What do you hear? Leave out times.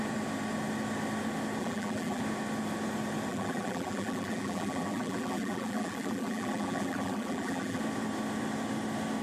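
Roland Z602 ultralight's piston engine and propeller running steadily on the landing approach, heard inside the cockpit as a constant low hum with a thin higher tone over a wash of airflow noise.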